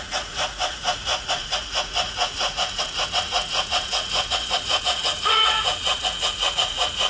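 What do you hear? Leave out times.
Märklin H0 model steam locomotive's sound decoder chuffing steadily as it hauls a heavy freight train.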